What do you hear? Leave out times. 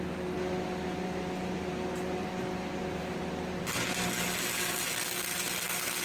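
Arc welding with a stick electrode on steel.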